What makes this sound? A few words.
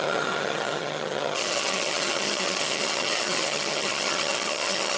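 model auger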